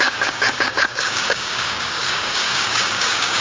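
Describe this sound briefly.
Electric airsoft rifle firing on full auto: long bursts of rapid, evenly spaced shots over a steady whine.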